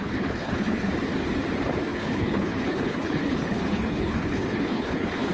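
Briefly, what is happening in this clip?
A diesel locomotive runs past at the head of a long freight train of tank wagons.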